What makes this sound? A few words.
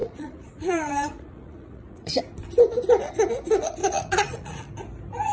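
baby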